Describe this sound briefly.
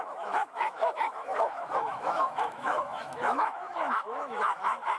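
A pack of hunting dogs on the chase, yelping and baying without pause in many short, overlapping yelps.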